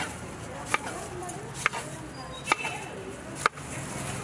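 Knife striking a wooden chopping block as rind is sliced off a muskmelon: five sharp chops about a second apart.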